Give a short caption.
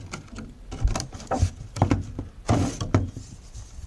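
Hard plastic camera accessories being handled and set down on a table.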